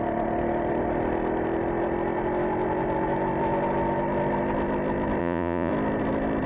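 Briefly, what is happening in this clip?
Yamaha RS100T's 100cc single-cylinder two-stroke engine running as the motorcycle rides along.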